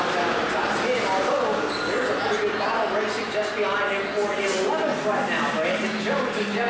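Indistinct chatter of several people talking in a room, with no words clear enough to make out.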